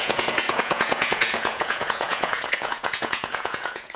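Large ice cubes rattling inside a stainless steel cobbler cocktail shaker that is shaken vigorously: a loud, rapid, steady clatter of ice striking metal that stops about four seconds in.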